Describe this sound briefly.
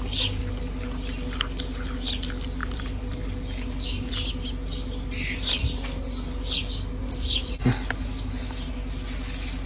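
Small birds chirping over and over above a steady low hum, with a few soft clicks from a husky chewing a dried beef chew strip.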